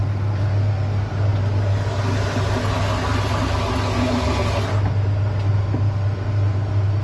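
Kärcher hot-water pressure washer running with a steady hum while its lance sprays hot water into a plastic barrel. The spray hiss grows louder from about one and a half seconds in and drops back about five seconds in.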